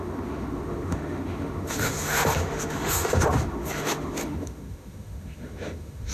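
Paper pages of a large graphic novel being handled and turned: a stretch of rustling and sliding with a thump about three seconds in, then a shorter rustle near the end.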